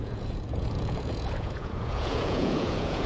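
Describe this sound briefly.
Ocean surf breaking and washing up the sand around the feet, with wind buffeting the microphone as a low rumble.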